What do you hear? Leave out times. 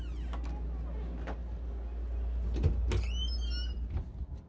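Phone handling noise as the phone is carried.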